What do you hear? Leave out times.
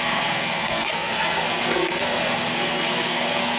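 Engine idling steadily, starting suddenly after a moment of silence.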